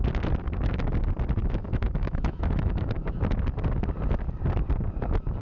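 Heavy wind buffeting on the microphone in the open cabin of a Honda S2000 roadster with its top down, with the car's engine running underneath as it is driven around the course.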